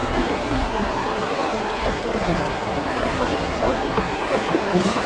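Steady rush of a small mountain creek's flowing water, with a low rumble of wind on the microphone.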